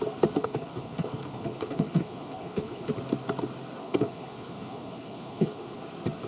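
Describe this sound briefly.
Typing on a computer keyboard: irregular keystroke clicks in short runs with small gaps, as a web search query is typed.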